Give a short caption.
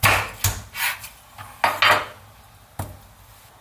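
Chef's knife chopping through cooked corn on the cob and striking an end-grain wooden cutting board. The chops are sharp and irregularly spaced.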